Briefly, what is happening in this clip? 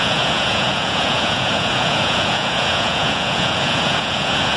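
Wide river waterfall pouring over rock into a foaming pool: a steady, even rush of falling water.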